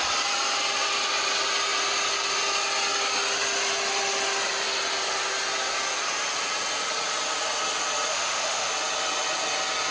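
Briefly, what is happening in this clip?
Corded electric drill driving a reduction gearbox that screws a steel screw pile into the ground: a steady motor whine whose pitch sags and recovers a few times.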